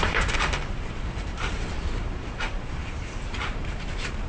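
Paper leaflet rustling softly as it is handled and its folded pages are turned, in several short rustles.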